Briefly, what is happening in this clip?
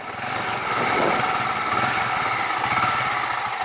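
Motorcycle engine running under way, with wind gusting on the bike-mounted microphone.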